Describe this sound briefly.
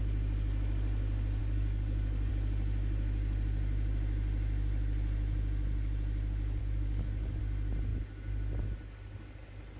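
The water taxi's engine running steadily as the boat cruises, a loud low drone.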